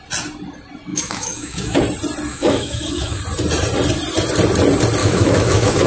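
Domestic sewing machine stitching a seam through layered fabric. It starts running about a second in and keeps going steadily, growing louder.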